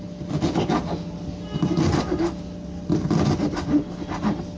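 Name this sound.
knife cutting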